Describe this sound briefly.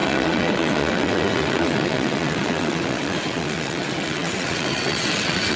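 Freight train cars rolling past, hopper, tank and flat cars, their wheels running over the rails at a steady level. Faint high-pitched wheel squeals come and go now and then.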